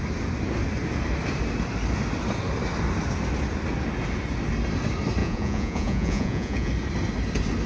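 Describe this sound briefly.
Freight cars of a CN manifest train rolling over a steel railway bridge.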